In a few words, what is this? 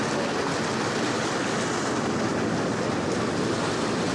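wind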